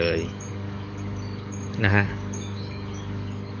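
A steady low hum with brief high ringing tones here and there, like chimes, behind two short spoken phrases.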